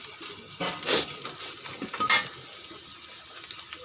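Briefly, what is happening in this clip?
Chopped chicken sizzling in a metal wok, with a metal spatula scraping and knocking against the pan in short, irregular strokes.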